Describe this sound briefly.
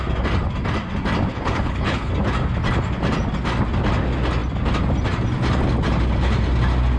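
Roller coaster train climbing the lift hill: a steady low rumble from the lift with a rapid, even run of clacks from the anti-rollback.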